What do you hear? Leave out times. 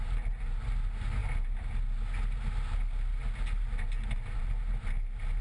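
A 1986 Toyota driving fast on a dirt and gravel track: a steady low rumble of tyres on gravel and wind buffeting the microphone beside the front wheel, with frequent small knocks from stones and bumps.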